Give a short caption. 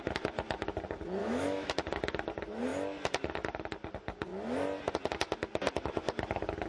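BMW 335i's N55 turbocharged 3.0-litre straight-six, fitted with an MST Performance intake, revved in repeated short blips while parked.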